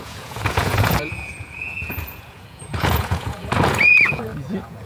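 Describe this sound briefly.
Downhill mountain bikes rattling down a rough, rooty forest track as riders pass one after another, with spectators shouting encouragement.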